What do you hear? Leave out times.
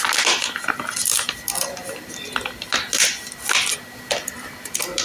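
Clear plastic bag of plaster powder crinkling in the hands as powder is tipped out of it into a plastic dish: faint, scattered crackles.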